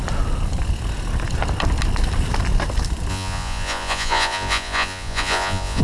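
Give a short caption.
Mountain bike riding down a dirt forest singletrack: a rumble of wind on the microphone and tyres on dirt, with the bike rattling and clicking over roots and rocks.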